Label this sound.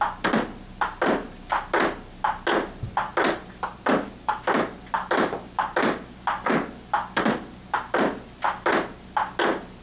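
table tennis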